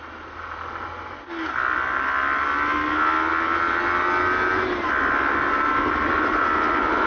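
Yamaha R15 V3's 155 cc single-cylinder engine running under way. It gets louder about one and a half seconds in, its pitch climbs slowly for a few seconds, dips briefly near the middle, then holds steady.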